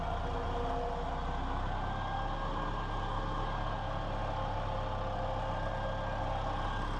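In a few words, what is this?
tractor engine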